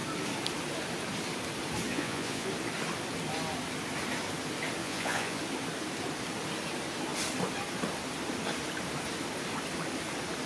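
Steady rushing, splashing water in a pond as an animal swims through it, with a few small sharp splashes or drips, one about half a second in and others around the middle and two-thirds of the way through.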